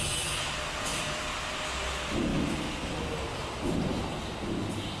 Utena, Lithuania, in a cellar of cultural center
in a cellar of cultural center, rain ouside and builders above...